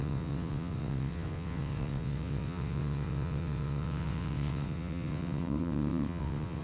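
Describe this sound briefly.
Small ATV engine running while riding a dirt trail, mostly at a steady note.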